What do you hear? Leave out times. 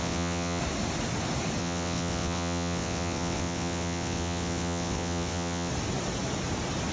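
Waterfalls and a rocky mountain stream's rapids rushing in a steady, even wash of water noise.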